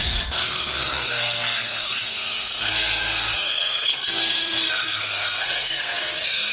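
Electric grinder grinding the steel of a C10 front crossmember: a steady high whine that starts about half a second in.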